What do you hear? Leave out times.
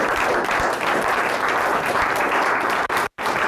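Audience applauding: dense, steady clapping from a roomful of people.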